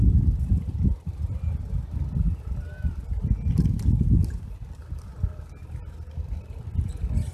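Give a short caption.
Gusty low rumble of wind buffeting the microphone, mixed with the road noise of a bicycle riding along a paved path.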